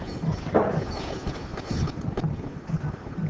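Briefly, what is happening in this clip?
Pool hall background noise while a player lines up a shot: a low murmur of distant voices and a few faint, sharp knocks.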